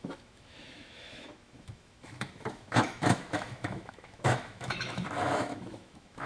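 Clunks, knocks and scraping of parts being tugged and worked loose inside a jet ski's hull. It is quiet at first, then from about two seconds in comes a busy run of sharp knocks.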